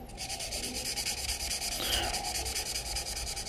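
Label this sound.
marker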